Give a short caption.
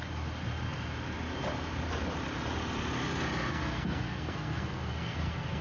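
Small motor scooter running past close by.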